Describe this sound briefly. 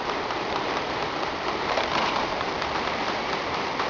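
Steady rain-like patter of water leaking into a room through the roof.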